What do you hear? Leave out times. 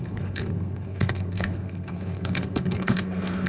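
Typing on a computer keyboard: quick runs of key clicks in bursts, broken by short pauses in the later part.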